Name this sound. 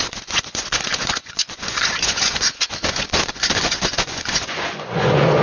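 plastic wrap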